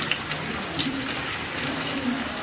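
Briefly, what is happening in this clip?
Battered chicken pieces deep-frying in hot oil in an aluminium kadai: a steady bubbling sizzle with crackles and a few sharper clicks.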